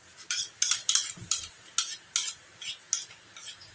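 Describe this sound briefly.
A metal spoon scraping and clinking against a stainless steel tray while spreading and smoothing thick sticky rice. The clinks come irregularly, in clusters, through the whole stretch.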